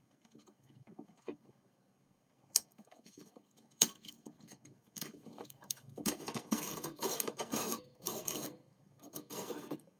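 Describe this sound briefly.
Hand-handling noise of small hard objects: scattered sharp clicks and light knocks.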